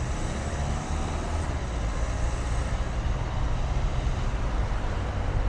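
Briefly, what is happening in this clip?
A car driving through city traffic.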